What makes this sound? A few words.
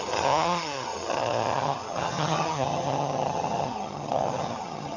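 chainsaw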